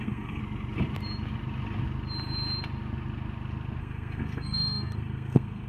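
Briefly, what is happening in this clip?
Mitsubishi Pajero TR4 engine running steadily as the SUV crawls slowly up out of a deep eroded rut. A few short, high chirps sound over it now and then.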